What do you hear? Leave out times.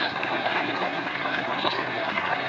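Water trickling and babbling steadily over a shallow stream.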